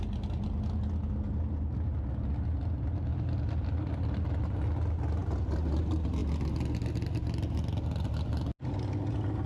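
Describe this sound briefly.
A car engine running steadily at idle, a low even drone, broken by two brief drop-outs.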